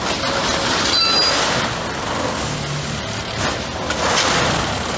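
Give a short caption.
Track tamping machine working: continuous heavy machinery noise from its engine and hydraulically vibrated tamping tines working the ballast.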